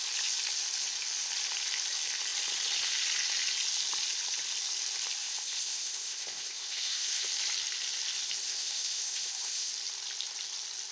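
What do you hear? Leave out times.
Mackerel frying in very hot oil in a pan.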